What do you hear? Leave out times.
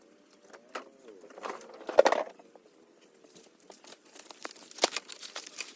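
Cardboard being handled and laid on the ground, rustling and crinkling with scattered scrapes and clicks.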